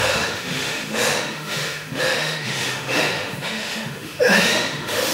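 A man breathing hard and fast from exertion, in short noisy breaths roughly once a second, with one louder breath about four seconds in.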